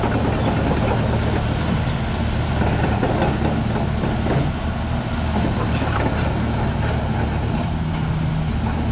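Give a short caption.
Hyundai R340L crawler excavator's diesel engine running steadily as the machine moves, with a few sharp clanks from its tracks or hydraulics now and then.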